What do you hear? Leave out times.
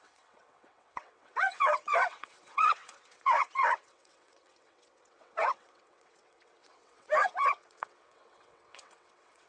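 A pack of hare hounds barking and baying in scattered short bursts, several dogs giving tongue, a sign that they are working a hare's scent line through the scrub.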